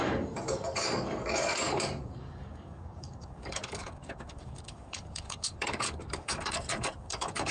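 Metal-on-metal clinks and rattles of a bolt, washer and nut being fitted by hand to a steel bumper bracket, with a run of quick sharp clicks in the second half.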